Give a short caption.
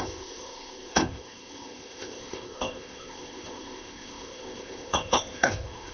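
Hands kneading soft flour dough in a stainless-steel plate.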